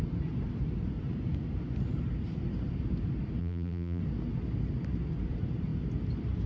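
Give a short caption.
Steady low rumble of an Airbus A320's engines and airflow, heard from inside the passenger cabin in flight.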